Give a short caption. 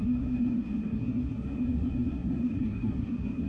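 Airbus A319-114 cabin noise at a window seat in flight: a steady drone from the airflow and the CFM56 turbofans.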